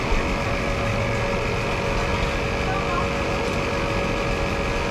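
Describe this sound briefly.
A steady mechanical hum with a constant whine.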